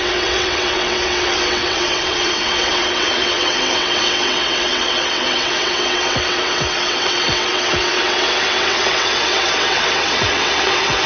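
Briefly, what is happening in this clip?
Portable table saw running steadily with a constant whine as a wooden crosscut sled carrying a board is pushed through the blade.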